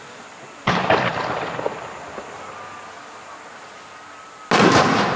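Aerial firework shells bursting: a sharp bang about half a second in, followed by a few smaller cracks, then another loud bang near the end, each fading away in a long rumbling tail.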